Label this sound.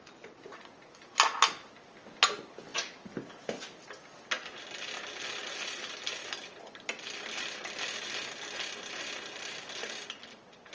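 drill press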